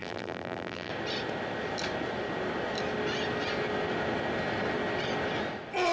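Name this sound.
drill commands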